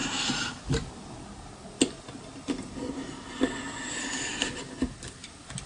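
A small knife blade scraping along the sealed edge of a cardboard iPad box, slitting its wrap, in two faint strokes: one at the start and another about three and a half seconds in. A few light clicks and taps come from the blade and fingers against the box.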